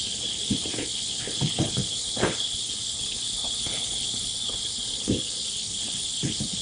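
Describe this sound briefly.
Steady high-pitched hiss of background noise, with a few faint clicks and light knocks.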